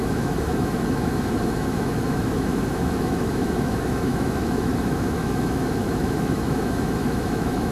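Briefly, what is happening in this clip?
Hankyu city bus running, heard from on board: a steady engine and road rumble with a faint, steady high whine, holding an even level throughout.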